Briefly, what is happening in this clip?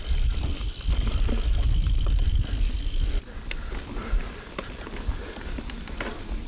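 Mountain bike ridden fast over a dirt singletrack trail: steady rumble of the tyres and wind on the camera microphone, with irregular knocks and rattles as the bike hits bumps and rolls onto wooden trail features.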